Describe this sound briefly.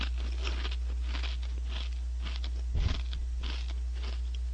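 Crisp baked snack crackers (Orion Gorae-bap) being chewed close to the microphone.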